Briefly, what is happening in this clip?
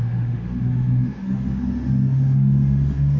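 CrossCountry Class 220 Voyager diesel multiple unit arriving at the platform.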